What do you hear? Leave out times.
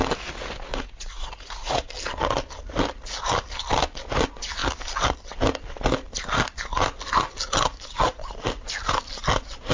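Crushed ice being chewed close to a clip-on microphone.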